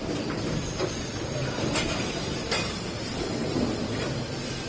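Automatic caster bracket riveting machine and its conveyor running with steady mechanical noise, broken by a few sharp clicks.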